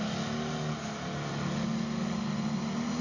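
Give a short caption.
John Deere pulling tractor's diesel engine running at full power under heavy load as it drags a weight sled.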